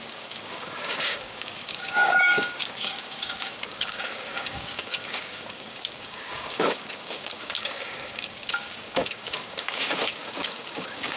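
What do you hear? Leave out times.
Wood fire crackling with frequent sharp pops, mixed with clinks and knocks of a frying pan and a wooden crate being handled.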